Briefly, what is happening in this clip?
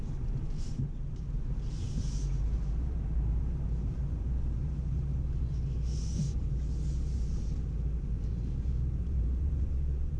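Steady low rumble inside the cabin of a BMW X4 M40i rolling slowly along a dirt forest trail: engine and tyres over uneven ground.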